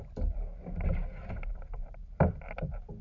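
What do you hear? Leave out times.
Kayak on choppy water in strong wind: water slapping against the hull.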